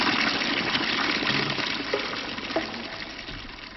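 A steady rushing noise, like running water, fading out gradually.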